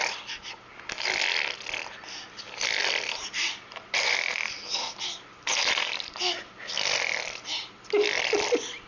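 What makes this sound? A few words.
baby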